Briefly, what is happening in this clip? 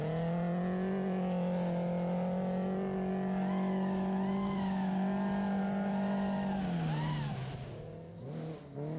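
Subaru rally car's flat-four boxer engine driven hard, its note climbing and falling again and again through throttle and gear changes.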